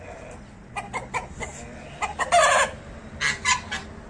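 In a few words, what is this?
chicken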